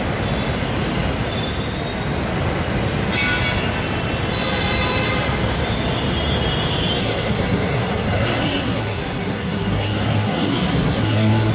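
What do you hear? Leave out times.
Mumbai Metro train rolling slowly along an elevated station platform, a steady rumble of wheels and running gear.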